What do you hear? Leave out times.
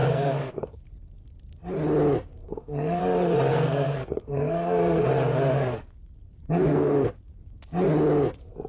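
A bear roaring.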